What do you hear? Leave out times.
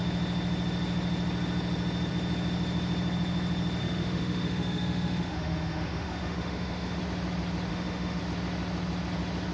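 6.7 L Cummins diesel idling.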